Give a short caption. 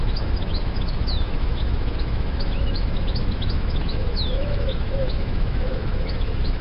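Birds chirping outdoors.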